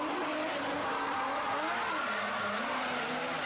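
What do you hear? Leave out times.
Two drift cars sliding side by side through a corner in a tandem run, one of them RB26-engined, their engines revving up and down with tyres skidding and squealing throughout.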